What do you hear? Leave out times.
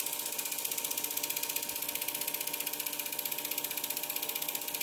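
Film projector running steadily: a motor and fan hum under a fast, even clatter from the film transport.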